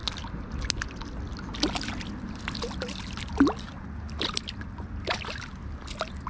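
Flowing river water under a steady low rush, with a dozen or so short, irregular splashes and trickles close by.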